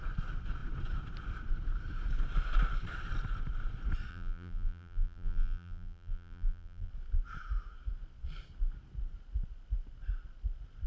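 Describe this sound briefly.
Skis sliding and scraping over snow on a steep descent, with wind buffeting the helmet-mounted action camera's microphone as a low rumble. The scraping comes and goes with the turns.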